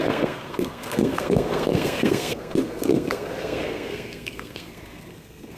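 Hamilton Beach steam iron on a towel sputtering, with a run of irregular pops and knocks over a soft hiss, then a hiss that fades away. It is spitting out black scale deposits loosened by vinegar cleaning.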